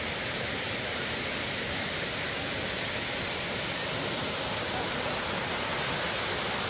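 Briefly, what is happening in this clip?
Waterfall rushing with a steady, even wash of falling water.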